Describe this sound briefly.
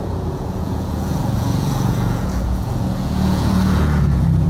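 Road traffic: a steady low engine rumble.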